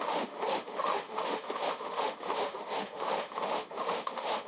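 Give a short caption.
Peeled bottle gourd being grated by hand on a metal grater in a steel plate.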